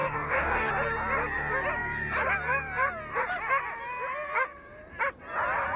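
A group of chained huskies howling and yipping together: many overlapping, wavering howls. The chorus briefly drops away about four and a half seconds in, then resumes.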